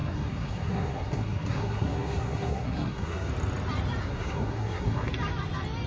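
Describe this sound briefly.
Busy street background: a steady rumble of road traffic with indistinct voices, and a few short horn toots.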